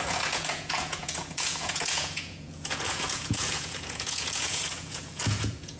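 Aluminium foil crinkling and rustling in quick bursts of crackles as it is handled, followed by a knock and a sharp click near the end.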